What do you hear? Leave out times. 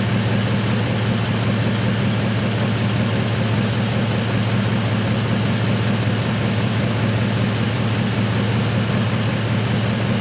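Truck engine idling steadily, an even low hum that does not change.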